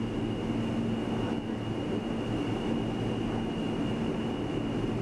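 R160 subway car running at a steady speed: a loud, even rush of wheel and track noise with a steady high-pitched tone and a low hum held throughout.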